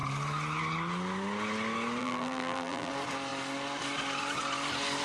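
V6 car engine revving up over about three seconds, then holding high revs as the driven tyres spin and squeal while the car slides through a donut.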